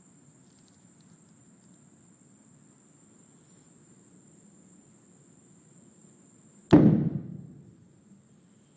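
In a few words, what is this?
carbide cannon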